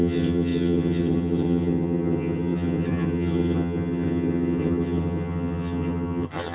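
A steady engine drone, a low hum with an even buzz above it, running unchanged until it cuts off abruptly near the end.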